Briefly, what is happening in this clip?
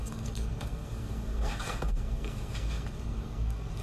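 Trading cards and their packaging being handled on a table: scattered small clicks and rustles.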